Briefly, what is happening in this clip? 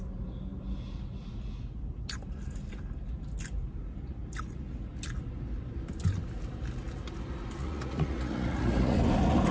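Close-up chewing of crunchy fried fish, with short mouth clicks and smacks scattered throughout over a steady low hum.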